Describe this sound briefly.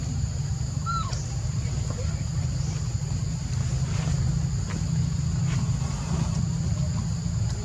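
Steady high-pitched insect chorus with a low rumble underneath and a few faint clicks.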